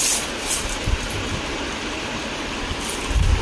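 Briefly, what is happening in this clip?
A kitten playing rough on a mattress: soft thuds of paws and body landing, with scattered bursts of sharp crinkling from a plastic wrapper it is batting.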